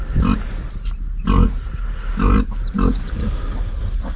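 Idaho Pasture Pig sow grunting: a series of short, low grunts repeating every half second to a second.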